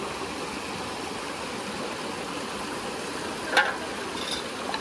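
Stream water splashing steadily over stones and out of a pipe while dishes are rinsed in it, with one sharp clink of dishware about four seconds in, then a few lighter clicks.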